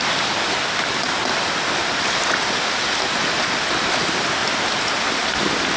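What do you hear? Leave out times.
Potato and semolina fingers deep-frying in hot oil.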